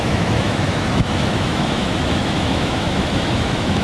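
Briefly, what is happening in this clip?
Muddy floodwater pouring over a rocky waterfall.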